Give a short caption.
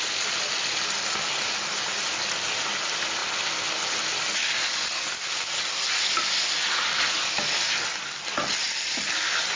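Raw chicken pieces sizzling in a stainless steel pan.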